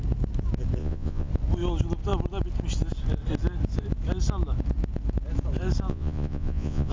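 Airliner cabin rumble as the plane rolls along the runway after landing, with a steady low roar and fast rattling throughout. Passengers' voices are heard talking over it at intervals.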